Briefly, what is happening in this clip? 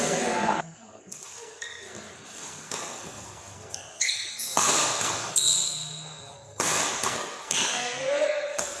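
Badminton doubles rally: rackets striking the shuttlecock and players' feet landing on the court give a run of sharp hits and thuds, mixed with players' voices calling out.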